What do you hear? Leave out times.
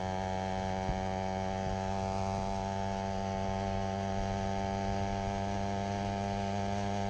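80cc two-stroke motorized-bicycle engine running while riding, with a high buzz.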